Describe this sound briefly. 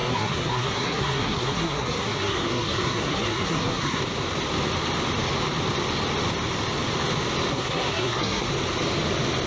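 1999 Ford Explorer's 4.0L SOHC V6 idling steadily, heard up close under the open hood. It has the rough idle that the owner traces to a vacuum leak.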